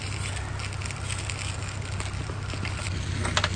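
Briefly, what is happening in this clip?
Steady low rushing background noise with a hum.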